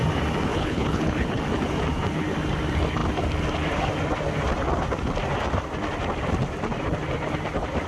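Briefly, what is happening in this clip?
1968 Evinrude 18 hp two-cylinder two-stroke outboard running at a steady speed under way, pushing an aluminium boat, on a test run after a gearcase rebuild. Wind buffets the microphone, with water rushing along the hull.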